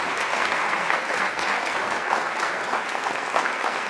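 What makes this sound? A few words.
audience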